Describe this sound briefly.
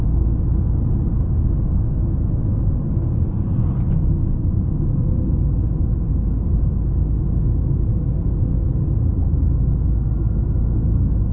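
Volvo S40 1.6D's turbodiesel four-cylinder engine and tyre noise as the car is driven, a steady low rumble.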